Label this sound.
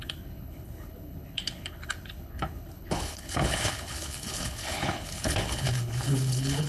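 aluminium foil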